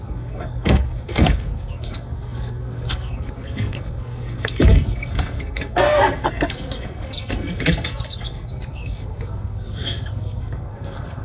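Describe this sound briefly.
Large plywood door of a wooden chicken coop being swung shut and pushed into place.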